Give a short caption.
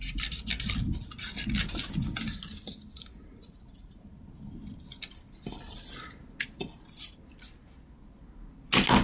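Scissors making a faint run of short scratchy snips through thin cereal-box cardboard.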